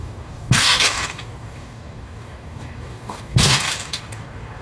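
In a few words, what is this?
impact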